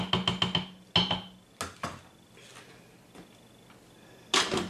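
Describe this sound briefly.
Metal clinks and knocks at an Instant Pot's stainless steel pot.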